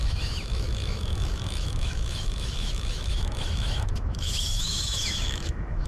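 Fly reel's drag clicking as a hooked steelhead pulls line off the spool, the clicks running into a fast buzz about four and a half seconds in as the fish runs harder.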